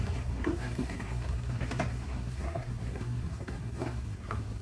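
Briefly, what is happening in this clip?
Dog gnawing on a chew bone: scattered soft clicks and scrapes of teeth on the bone, over a low steady hum.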